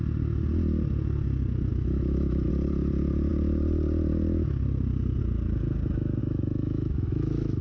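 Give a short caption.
Small motorbike engine running under way, its note rising and falling as the throttle is worked and eased off.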